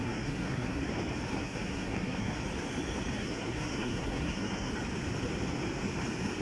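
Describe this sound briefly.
A long freight train of covered goods wagons running past fast, a steady loud rumble and clatter of wheels on the rails.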